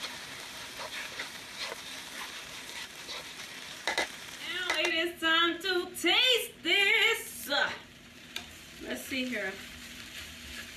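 Quinoa and vegetable stir fry sizzling in an oiled skillet as it is stirred, a steady frying hiss. A single sharp clack about a third of the way through.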